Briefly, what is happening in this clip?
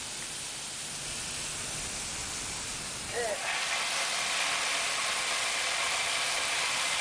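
Water spraying hard from a garden-hose nozzle fitted with a pressure gauge, played against a building wall and window in a water test for leaks.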